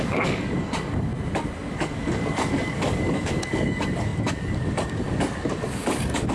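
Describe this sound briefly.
Southern Class 377 Electrostar electric multiple unit running slowly past, its wheels clicking steadily over the rail joints.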